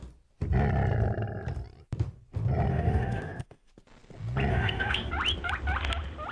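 Deep animal calls, about four long ones with short gaps between them. The last call has high, quickly rising squeaks over it.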